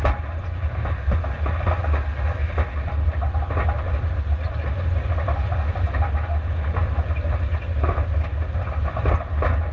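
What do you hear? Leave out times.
Subaru Outback driving fast over a rough, rocky dirt track: a loud, steady rumble with frequent knocks and rattles as rocks and the suspension take the bumps.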